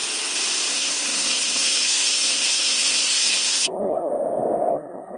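Waterfall water pouring down right onto the microphone: a loud, dense rush. About three and a half seconds in, the sound abruptly goes muffled and dull, then drops quieter.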